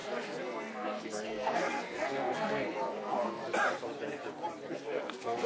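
Crowd chatter: many people in an audience talking among themselves at once, overlapping voices with no single speaker standing out. It cuts in suddenly just after the start.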